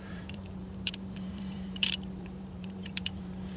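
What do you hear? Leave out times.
Hand tools working a nut on a car's ball joint: scattered metallic clicks and clinks.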